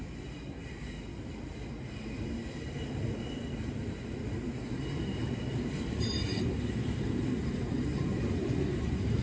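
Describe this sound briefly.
Auckland AM class electric multiple unit running past on the tracks.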